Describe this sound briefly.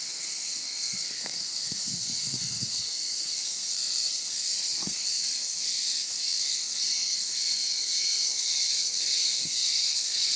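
A dense chorus of cicadas.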